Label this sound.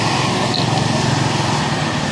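motor vehicle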